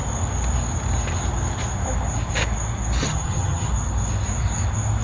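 Crickets trilling steadily in one unbroken high-pitched note, with a couple of soft clicks near the middle.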